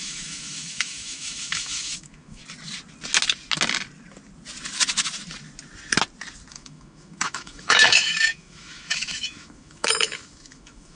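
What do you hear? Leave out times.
Camp cookware being handled: short separate clinks and clatters of a pan and utensils.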